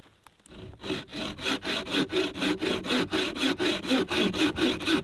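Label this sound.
hand saw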